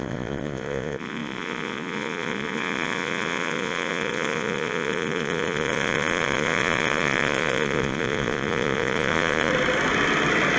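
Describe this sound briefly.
Brushed 540 27-turn electric motor and gears of a 1/10 scale RC crawler whining, the pitch wavering up and down with the throttle.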